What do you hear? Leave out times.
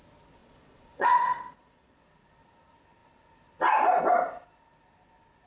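Papillon, a tiny toy-breed dog, barking loudly.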